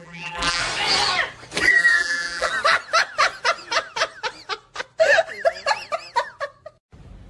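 A person laughing hard and high-pitched: a breathy shriek, then a long run of rapid "ha" pulses, about four a second, that cuts off abruptly near the end.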